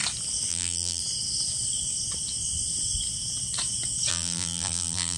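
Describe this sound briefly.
Steady chorus of crickets shrilling at night, with irregular crunches of footsteps on dry leaf litter.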